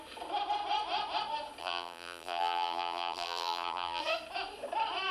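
A small child laughing hard in long high-pitched peals, with brief catches of breath in between.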